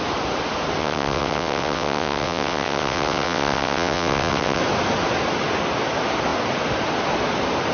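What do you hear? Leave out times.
Ocean surf on a beach: a steady rushing wash of waves breaking and running up the sand, swelling and easing slowly a few times.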